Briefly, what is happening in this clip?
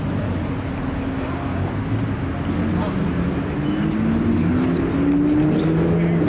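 A car engine running at low revs with a steady low rumble.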